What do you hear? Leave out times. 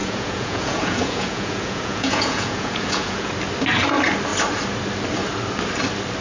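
Hand mixing chopped onion and mint leaves into coarse ground rice and chana dal batter in a steel bowl, with a few short scrapes and knocks of a plate against the bowl's rim.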